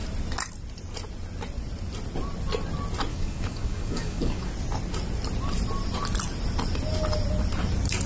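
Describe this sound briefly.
Mouth sounds of a person biting into and chewing a soft, syrup-soaked gulab jamun.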